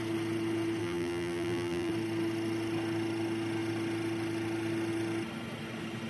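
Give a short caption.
Animal feed extrusion line machinery running: a steady mechanical hum with one strong constant tone.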